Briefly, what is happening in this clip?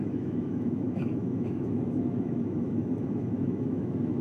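Steady engine and airflow noise inside an airliner cabin in flight, a loud even rumble with no change in level.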